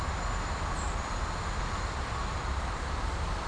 North Mississippi Regional Park - Mississippi RIver Water Treatment Plant North Minneapolis